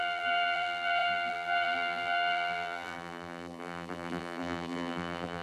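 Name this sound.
level crossing bell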